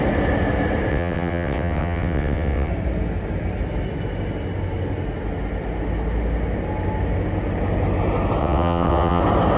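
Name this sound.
diesel train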